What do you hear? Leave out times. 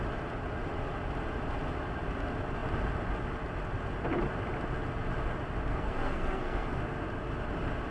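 Steady road noise inside a car's cabin at about 80 km/h: the tyres hissing on a wet road under the low drone of the engine.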